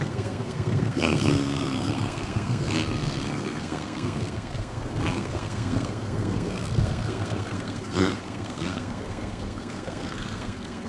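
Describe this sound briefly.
Spotted seal biting and chewing a lump of snow.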